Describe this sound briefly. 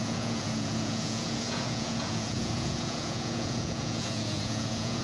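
Cummins diesel engine of a 21-tonne Haitui HE210 crawler excavator running steadily while the boom, arm and bucket are worked.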